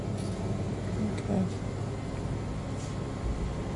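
Shopping cart being pushed along a store aisle: a steady low rumble with a faint hum.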